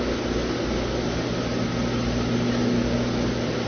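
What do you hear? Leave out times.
A 175 rpm single-disc rotary floor machine running steadily, its motor giving a constant hum as the pad scrubs thick carpet.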